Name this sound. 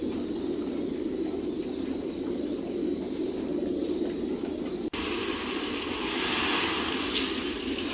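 pouring grain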